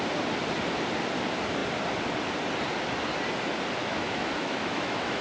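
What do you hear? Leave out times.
Ocean surf breaking on the shore, a steady rushing noise that does not let up.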